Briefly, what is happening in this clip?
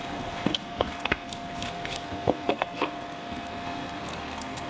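Thick basil pesto being scraped and tipped out of a plastic food processor bowl into a ceramic bowl.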